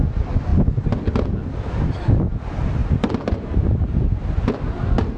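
Fireworks display: aerial shells bursting, several sharp bangs over a continuous low rumble of booms.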